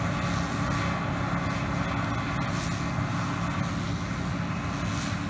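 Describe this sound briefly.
John Deere Maximizer combine harvester running under load while cutting wheat: a steady engine and threshing drone with a few constant whining tones, slowly fading as the machine moves away.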